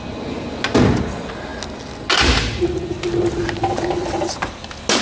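Snap-on Epiq tool box drawers being shut and pulled: a sharp knock about a second in, then a drawer running on its slides with a steady tone, and a click near the end.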